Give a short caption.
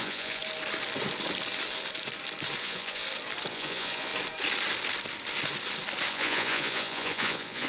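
Wrapping paper being torn and crumpled off gift boxes by several pairs of hands.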